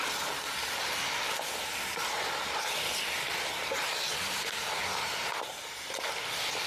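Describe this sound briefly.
Wooden spatula stirring chunks of raw pork leg in a large aluminium pot, the meat shifting and rustling, with irregular sharp knocks of the spatula against the pot's side.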